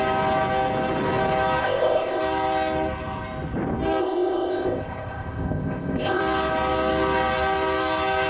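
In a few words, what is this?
train horn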